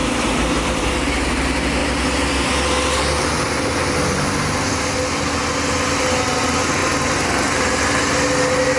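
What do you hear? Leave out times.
JCB tracked excavator's diesel engine running steadily under working load with a constant pitched drone.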